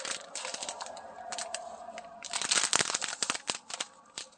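Clear plastic packaging crinkling and crackling as a long sleeve of diamond-painting drill pouches is handled, in quick irregular crackles that come thickest a little after the middle.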